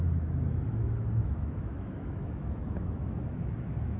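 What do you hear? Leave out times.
A car engine running, a steady low hum, with outdoor background noise.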